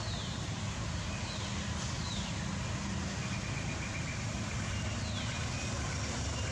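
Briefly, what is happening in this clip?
Outdoor ambience: a steady low rumble.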